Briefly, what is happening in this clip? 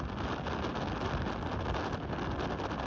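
Steady wind noise buffeting the microphone of a camera moving along a road, with traffic sound underneath.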